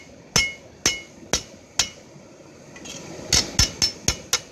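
Hand hammer forging a long steel blade on an anvil: five blows about two a second, a pause, then five quicker blows about four a second, each with a short metallic ring.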